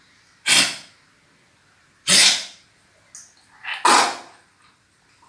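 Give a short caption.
Dog making choking sounds.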